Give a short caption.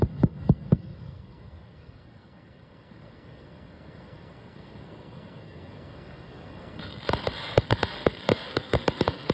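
Fireworks display.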